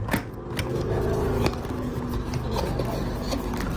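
Small cardboard product box being handled and opened by hand: light rustling and scattered clicks of the flaps, with one sharp snap about a third of a second in.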